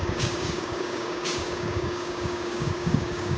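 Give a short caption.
Blackboard duster wiping a chalkboard in quick, irregular strokes, with soft rubbing thumps and a couple of sharp ticks, over a steady background hum.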